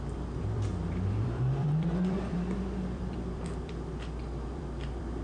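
A person chewing a mouthful of a soft tortilla wrap, with faint mouth clicks. About half a second in comes a low hummed 'mmm' that rises in pitch and holds briefly.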